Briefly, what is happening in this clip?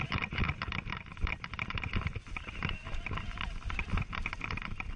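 Revvi 16 Plus electric balance bike ridden over bumpy grass: a steady high whine from its electric motor under a constant rattle and knocking of the bike and camera mount over the bumps.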